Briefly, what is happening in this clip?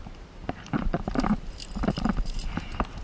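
An irregular run of short knocks and clinks as a climber moves up the rock: the trad climbing rack on his harness rattling and knocking against the crag. A low wind rumble sits on the microphone underneath.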